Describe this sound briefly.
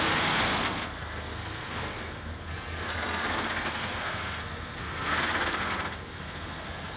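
Tugboat's diesel engines running under load: a heavy low hum with a rushing noise over it that swells and fades.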